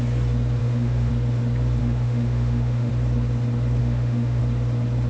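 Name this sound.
hum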